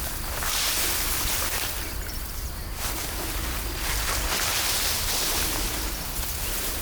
path of seasons, vineyard, piramida - uphill walk through high grass, breathing
Maribor, Slovenia, 29 May 2014